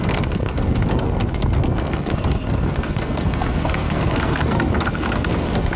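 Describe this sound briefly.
Horse's hooves clip-clopping at a trot on a paved road as it pulls a two-wheeled cart, a fast, continuous run of hoof strikes.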